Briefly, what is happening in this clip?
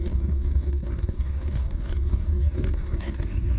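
Steady loud rumble of wind buffeting the microphone of a camera moving fast along a rough trail, with a few short knocks as it jolts over bumps.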